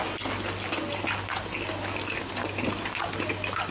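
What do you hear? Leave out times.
A person biting into and chewing a bacon-wrapped cocktail sausage (pig in a blanket): faint, irregular wet clicks and crunches of mouth and teeth.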